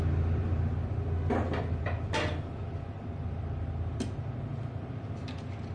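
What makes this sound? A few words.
tool handling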